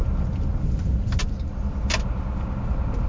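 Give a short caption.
Truck engine running steadily while the truck drives along, with a low rumble and road noise heard from inside the cab.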